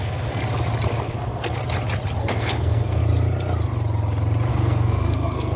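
Motorcycle engine running steadily while riding over a rough dirt track, with a cluster of sharp clicks and rattles about two seconds in.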